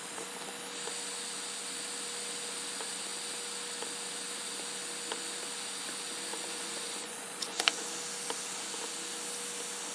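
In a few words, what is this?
circuit board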